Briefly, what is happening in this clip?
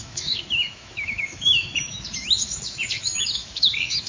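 Many songbirds singing together, a steady mix of chirps and trills, over a low rumble.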